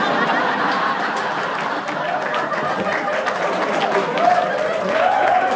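Audience laughing and clapping together: a dense patter of hand claps mixed with many voices laughing.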